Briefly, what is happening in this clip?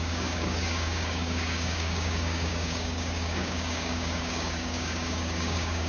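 Chopped chicken, garlic and onion frying in a nonstick pan, a steady sizzle as a wooden spoon stirs them, over a steady low hum.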